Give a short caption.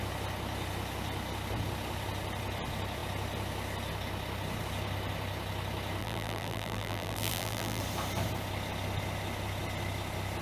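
Mack E7 12.0 L inline-six turbo diesel engine of a dump truck idling steadily.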